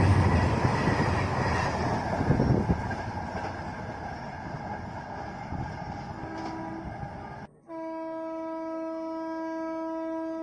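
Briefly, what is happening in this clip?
Coaches of an express passenger train passing close at high speed.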